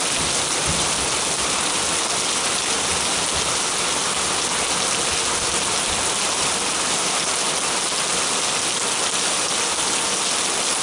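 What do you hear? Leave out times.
Steady, even hiss of heavy falling water, like a constant downpour.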